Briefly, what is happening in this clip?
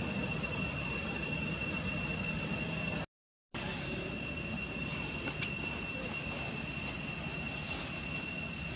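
A steady, high-pitched insect drone, two held pitches that do not waver, with a low rumble beneath.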